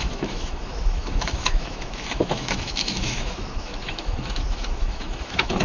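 Scattered faint knocks and clicks from an auto-rickshaw stuck in mud as it is heaved at by hand, its body and rear wheel shifting, with a louder knock at the very end.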